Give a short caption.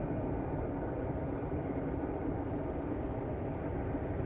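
Steady whine and rumble of a jet airliner on the apron while it is pushed back by a tug, several held tones over a constant hiss.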